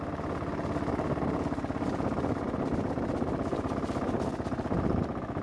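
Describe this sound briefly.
Kawasaki KLR's single-cylinder four-stroke engine running steadily at low speed, heard from the pillion seat, its pitch holding nearly level.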